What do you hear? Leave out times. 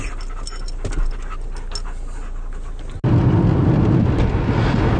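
A dog panting inside a moving car.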